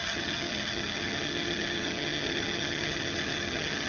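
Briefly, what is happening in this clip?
Proxxon Super Jigsaw running steadily, its reciprocating blade sawing through the hard shell of a dried gourd.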